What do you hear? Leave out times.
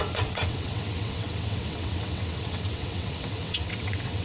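Egg frying in a cast-iron skillet, a steady sizzle with sharp clicks and scrapes of a spatula against the pan.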